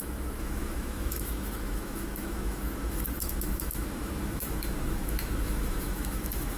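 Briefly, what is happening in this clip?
Small screwdriver clicking and scraping on the brass terminal screws of a plastic screw-type bulb holder as the wires are fastened, in scattered light clicks.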